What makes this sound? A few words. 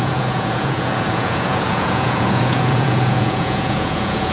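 mechanical hum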